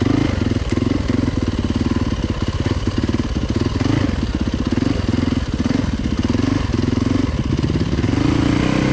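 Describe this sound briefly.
Yamaha YZ450FX dirt bike's single-cylinder four-stroke engine running steadily as it is ridden along a trail.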